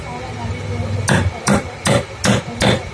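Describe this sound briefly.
Carving chisel being struck by hand into hardwood.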